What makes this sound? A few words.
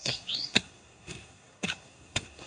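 hoe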